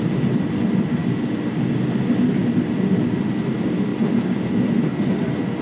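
Madrid Metro Line 10 train running at speed, heard from inside the carriage: a steady, even rumble, with a faint steady high tone above it.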